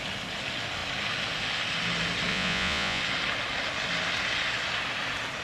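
Steady hiss of heavy wet snow falling on a wet street, with a low rumble that swells and fades about halfway through.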